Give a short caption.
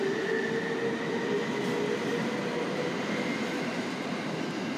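JR East 209-series electric train pulling out and accelerating past.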